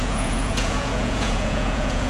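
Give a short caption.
Steady low mechanical rumble of background machinery, with a few faint clicks and knocks on top.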